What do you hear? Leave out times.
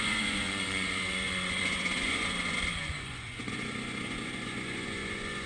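KTM 300 XC-W two-stroke single-cylinder dirt bike engine under way on a trail, revving up and falling back again several times as the rider accelerates and rolls off.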